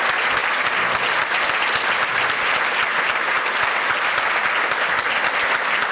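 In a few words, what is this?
applause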